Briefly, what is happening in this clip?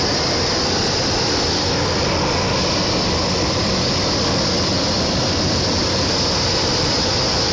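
Steady, loud drone of a small aircraft's engine and airflow in flight, heard inside the cockpit, with a constant high hiss over a low hum.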